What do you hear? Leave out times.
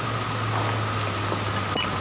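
Sneaker soles crunching and grinding the broken plastic pieces of a 1:18 scale model car into soft dirt.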